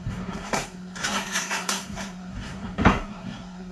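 A run of light clicks and knocks, then one louder knock about three seconds in, as things are handled on a kitchen worktop while jars are filled. A steady low hum runs underneath.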